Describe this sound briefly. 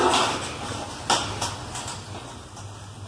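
Black plastic milk crates being handled and lifted off one another.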